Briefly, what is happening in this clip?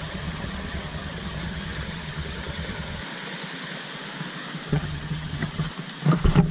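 Steady rushing hiss of a small trickling cascade of water over rocks.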